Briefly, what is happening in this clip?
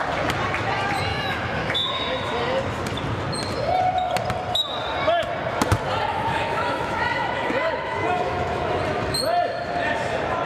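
Basketball game in a gym: a ball bouncing and thudding on the court, with spectators' voices and shouts echoing through the hall throughout.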